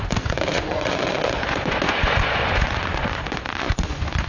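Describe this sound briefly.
Aerial fireworks shells bursting one after another in a dense, irregular string of deep booms and sharp cracks.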